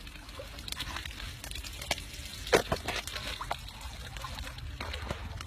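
Scattered clicks and small knocks over a faint trickle of liquid, with one sharper knock about two and a half seconds in.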